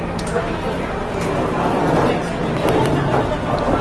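Indistinct chatter of several people talking at once in a room, with a few light clicks mixed in.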